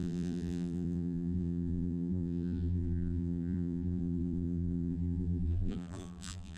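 Electric trolling motor running with a steady hum, then switched off about six seconds in and winding down. A few light clicks follow.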